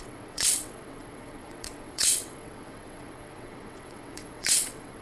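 Handheld wire stripper snapping shut three times, about two seconds apart, as it strips the insulation off thin BMS balance-lead wires, each stroke a sharp click.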